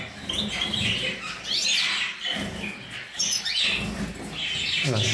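Caged European goldfinches and canaries chirping: a scatter of short, high calls.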